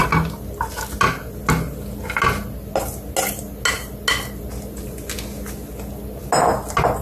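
Wooden spoon knocking and scraping against a glass mixing bowl as egg-coated shredded cabbage is pushed out into a frying pan: irregular clinks and taps, with a louder clatter near the end.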